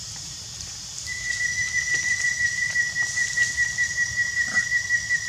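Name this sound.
whistle tone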